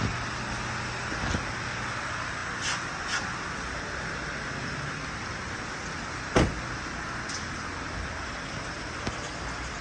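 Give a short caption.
Door of a 2013 GMC Yukon being handled.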